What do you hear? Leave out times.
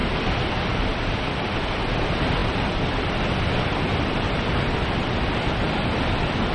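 Steady, loud rushing of Nevada Fall: an even, unbroken wash of falling water.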